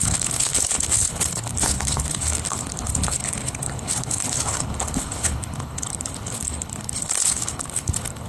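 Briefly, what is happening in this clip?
Plastic shrink wrap on a Blu-ray case being picked at, torn open and crinkled by fingers, in irregular crackles and scratchy clicks.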